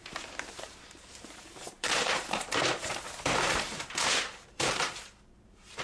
Papers falling entire files faling from a table. news papers falling on the floor